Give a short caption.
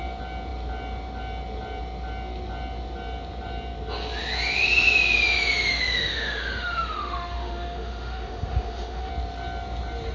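Keio 5000 series electric train standing at the platform with a steady electrical whine and low hum.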